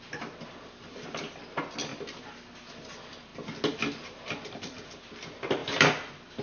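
Irregular light clicks and knocks of hard plastic parts being handled, as the opened shell of a toy robot is turned over in the hands, with one louder knock about five and a half seconds in.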